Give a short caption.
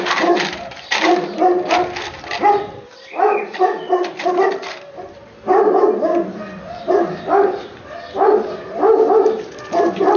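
Dobermann puppies barking and yapping in short, high calls, over and over. Bursts of crackling come in between, from the plastic bottles they bite and tug at.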